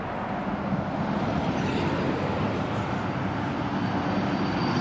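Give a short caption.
Steady city road traffic: passing cars and other motor vehicles, with engine hum and tyre noise rising and falling as vehicles go by.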